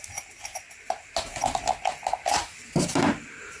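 Handling noise of a pleated oil filter cartridge being pulled out of its metal filter cover: scattered clicks and scrapes, a quick run of small pitched taps in the middle, and a few louder knocks past halfway.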